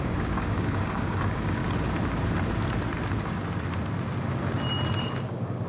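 Pickup truck running as it rolls up and slows on a dirt road, its tyres making a steady crackling noise with small scattered clicks. A brief high squeal about four and a half seconds in.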